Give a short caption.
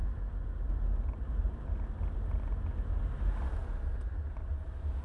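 Road noise from inside a moving car: a steady low rumble of engine and tyres.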